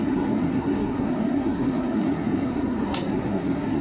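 Carrier 58MVC furnace's draft inducer motor running steadily while the hot surface igniter warms up, before the burners light. A single sharp click comes about three seconds in.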